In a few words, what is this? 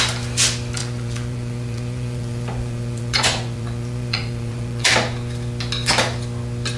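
suspension fork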